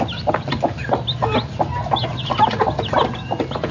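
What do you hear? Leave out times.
A hen clucking among her chicks, a dense, unbroken stream of short clucks and peeps.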